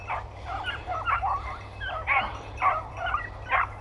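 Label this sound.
dog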